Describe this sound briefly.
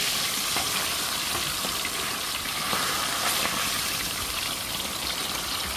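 Hot cooking oil with seasonings in a pot crackling and spitting.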